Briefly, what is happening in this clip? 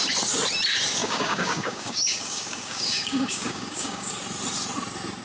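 Young macaques squeaking and squealing in short high-pitched cries while scrambling over dry leaf litter, the leaves rustling under them.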